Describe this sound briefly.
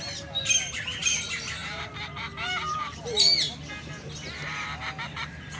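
Many caged show birds calling over one another: a mix of chirps, short whistles and squawks.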